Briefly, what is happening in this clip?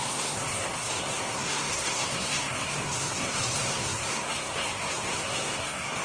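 Steady rain falling on palm fronds, an even hiss with no let-up.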